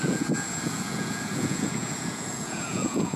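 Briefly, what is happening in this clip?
Radio-controlled model airplane's motor and propeller whining as it taxis along the road.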